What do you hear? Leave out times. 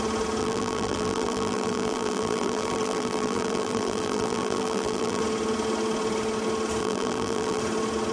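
A steady hum of two even tones over a faint mechanical whir, unchanging throughout; no car engine is heard.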